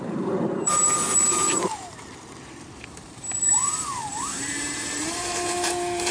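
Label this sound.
RC plane motor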